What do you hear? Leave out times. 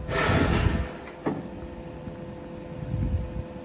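Wheel loader running with a steady engine hum while its hydraulics raise and angle the front-mounted dozer blade.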